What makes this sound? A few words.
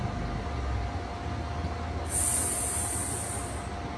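room tone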